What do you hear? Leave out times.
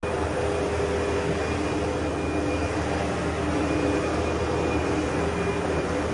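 Upright vacuum cleaner running, a steady motor whir with a constant hum.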